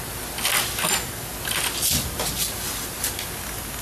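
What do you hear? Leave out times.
Scattered plastic and metal clicks and knocks of gloved hands working over the engine, unclipping a plastic electrical connector.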